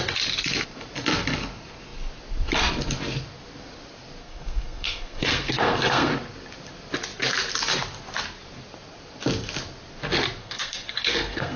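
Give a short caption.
Clear adhesive tape being pulled off the roll, torn and smoothed down over a cracked phone screen: irregular crackling rips and crinkles.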